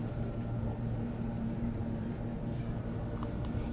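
Chairlift drive machinery humming steadily at the station, with a few light clicks about three and a half seconds in.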